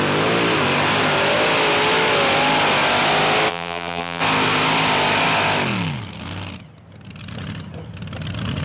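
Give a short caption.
Supercharged alcohol-burning big-block engine of a super modified two-wheel-drive pulling truck running hard under load.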